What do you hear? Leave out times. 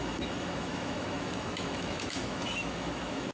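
A few light clicks of fingertips tapping a POS touchscreen over a steady room hum.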